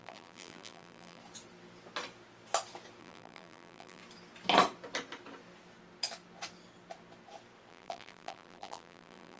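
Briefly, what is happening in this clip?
Small metal clicks, taps and scrapes as needle-nose pliers work the bent metal tabs and parts of a tin toy robot's head.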